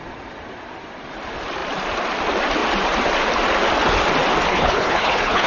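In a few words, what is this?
creek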